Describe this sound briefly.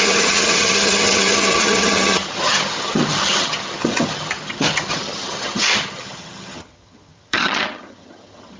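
Small wooden pieces clicking and tapping on a workbench.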